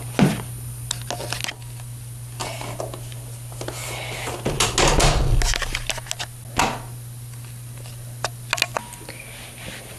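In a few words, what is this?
footsteps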